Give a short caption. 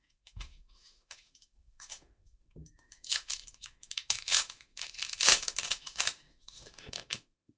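Cardboard card box and foil pack wrappers being torn open and crinkled by hand, in irregular bursts with short pauses.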